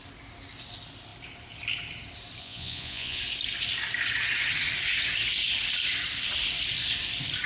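Dancers' rattles shaken in a steady, dry hiss, building up from about three seconds in and holding. A few soft taps come before it.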